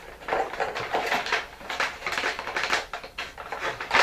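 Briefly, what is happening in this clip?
Hands handling a model airplane wing covered in clear plastic MonoKote film.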